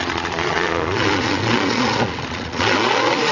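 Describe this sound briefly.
Formula Offroad car's engine revving hard at full throttle, its pitch rising and falling.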